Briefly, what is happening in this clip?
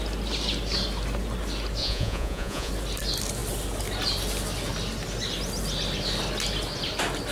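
Small birds chirping repeatedly.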